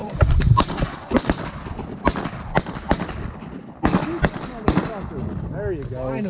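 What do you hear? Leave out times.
A quick run of duck quacks.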